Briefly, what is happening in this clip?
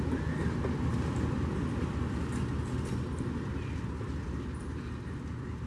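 Two diesel locomotives running light.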